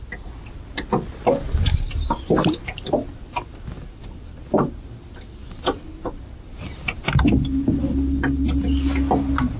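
Electric trolling motor running with a steady hum for about two seconds, starting a little past halfway and cutting off near the end. Scattered small clicks and knocks from handling tackle in the boat run through.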